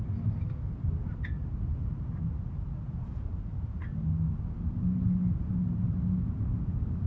evil wind
Wind sound recorded through a small hole in a window from the eighth floor.
Recorded with a Zoom H6 recorder and a Rode NTG-2 microphone
wind, ambience, evil